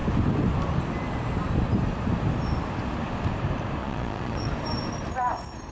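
NABI 40-SFW diesel transit bus driving up the street through traffic, its engine and tyres rumbling steadily. The rumble gets louder about five seconds in as the bus draws up close, with a few short higher-pitched sounds on top.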